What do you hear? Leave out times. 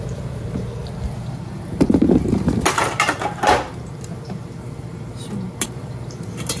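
A metal measuring spoon clinks against a stainless steel bowl as liquid is poured into the sauce.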